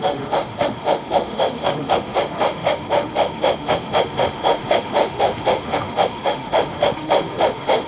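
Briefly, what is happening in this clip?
Sound system of a 1:32 Gauge 1 brass model of a Prussian T 9.3 (class 91.3) tank steam locomotive, played through its onboard loudspeaker.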